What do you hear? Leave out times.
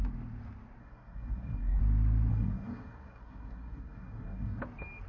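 Off-road vehicle's engine revving up and down as it crawls over rocks with front and rear lockers engaged.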